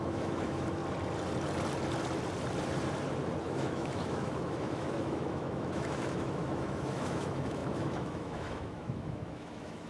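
Steady low drone of an approaching cargo ship's engine over the wash of the river, with wind buffeting the microphone; it eases a little near the end.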